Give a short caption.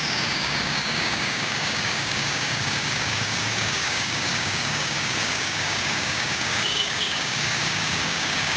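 Very heavy rain pouring onto a road and pavement, a steady dense hiss, as traffic drives through the water.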